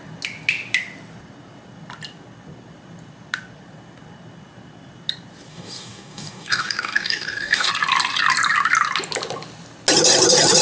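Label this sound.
whisk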